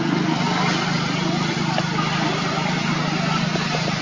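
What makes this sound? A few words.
traffic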